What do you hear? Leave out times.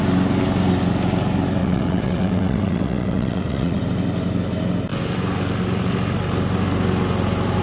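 Self-propelled walk-behind petrol lawn mower with a Honda four-stroke single-cylinder engine, running steadily while cutting grass.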